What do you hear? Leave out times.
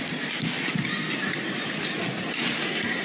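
Badminton rackets striking a shuttlecock in a fast doubles rally.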